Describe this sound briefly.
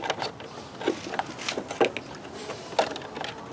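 Irregular clicks, taps and rattles of plastic and metal intake parts being handled as a cone air filter and its mounting bracket are fitted into the airbox, with a few sharper knocks.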